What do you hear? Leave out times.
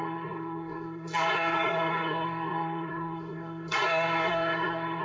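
A single bell tolling at a slow, even pace.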